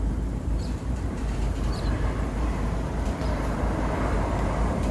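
Steady low rumble of a car heard from inside the cabin, with a hiss that swells a little around the middle and a few faint clicks.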